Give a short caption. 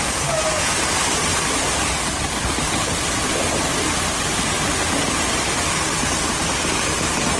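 Wet concrete running down a concrete mixer truck's chute into a footing trench, with the truck running: a steady rushing hiss.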